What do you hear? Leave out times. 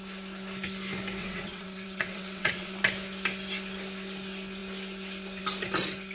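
Light metal clinks and taps as the lid comes off a dosa pan and a metal turner works around the cooking dosa.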